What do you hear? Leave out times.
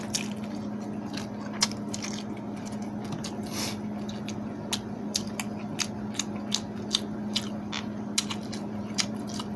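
Close-up eating sounds: wet squishing of soft food handled and dipped by hand, and chewing. Scattered sharp clicks and taps of a metal spoon on the rice pot and steel sauce bowl.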